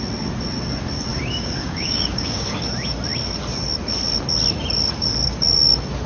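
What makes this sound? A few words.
insect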